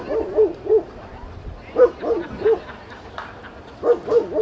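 Dog barking in quick runs of three or four barks, one run about every two seconds.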